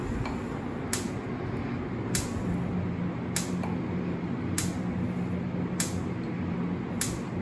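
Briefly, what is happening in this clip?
Kitchen utensil and dish sounds as yellow mustard is scraped from a ceramic bowl into a stainless steel saucepan.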